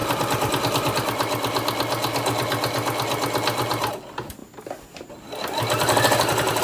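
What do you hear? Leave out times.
Singer Modern Quilter electric sewing machine stitching through layers of fabric and batting. It runs in four stretches with short stops between them, and its motor speeds up as it starts again. In the longest stop there is a single sharp click.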